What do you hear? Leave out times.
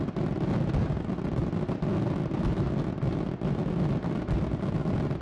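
Aerial fireworks going off in a dense, continuous barrage: shell bursts and crackle run together into an unbroken stream of reports.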